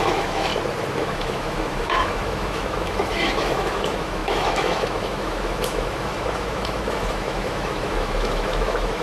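Metal spoon stirring thick beef curry in a pressure cooker pot: a steady wet sloshing, with a few sharp clinks of the spoon against the pot.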